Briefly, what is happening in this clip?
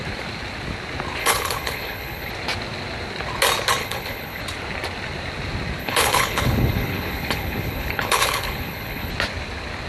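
Rapier blades clashing as cuts to the head are parried.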